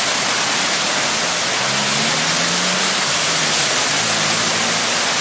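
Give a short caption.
Steady, dense rush of water from a storm-flooded street, heavy and even throughout.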